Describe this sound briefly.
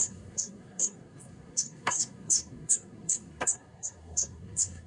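Tree squirrel (bajing) calling.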